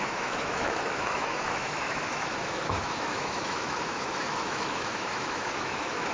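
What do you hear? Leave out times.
Steady rushing of flowing water, an even hiss that does not change.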